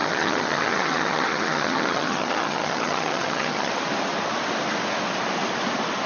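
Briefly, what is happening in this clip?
Mountain stream rushing over limestone rock and splashing down small cascades between pools: a steady wash of running water.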